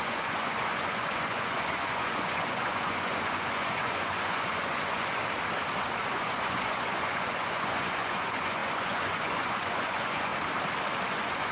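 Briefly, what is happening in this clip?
A small cascade of clear stream water pouring steadily over stones into a shallow pool, a constant splashing rush that does not change.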